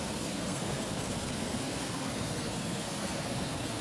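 Flash-flood torrent of muddy water rushing over rocks, a steady, unbroken rush.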